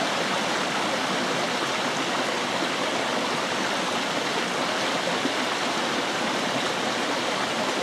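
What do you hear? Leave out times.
Small woodland brook spilling over a low log-and-stone step into a rocky run: a steady, even rush and splash of water.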